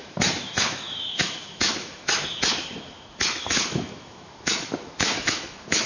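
Three neon roman candles firing together, each shot a sharp pop as a star is launched. The pops come about two a second, some in close pairs, with a short high tone trailing a few of them.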